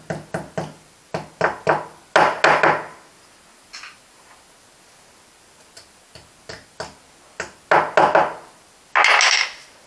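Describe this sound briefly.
Hammer driving wall plugs into drilled holes in a masonry wall.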